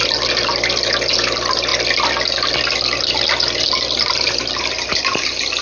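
Steady bubbling and dripping of water in an aerated goldfish tub, with many small pops. There is a single sharp knock near the end.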